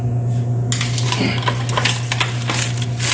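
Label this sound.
coins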